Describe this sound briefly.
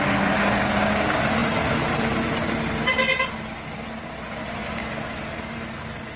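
Ashok Leyland dump truck's diesel engine running as it pulls away up a dirt track, growing steadily quieter.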